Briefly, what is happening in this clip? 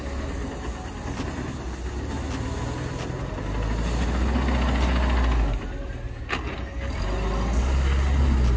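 Off-road 4x4 engine working under load as the vehicle drives through a difficult section, its low rumble rising in two louder surges.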